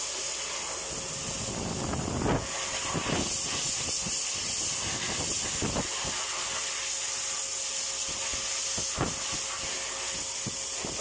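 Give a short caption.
Hose-fed pet dryer blowing a steady hiss of air onto a wet cat's fur, with a faint steady tone underneath. A few short bumps come through.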